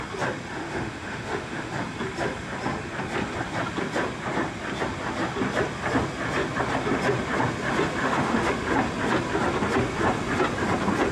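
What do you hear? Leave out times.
Beyer-Garratt narrow-gauge steam locomotive No. 87 working past with a train.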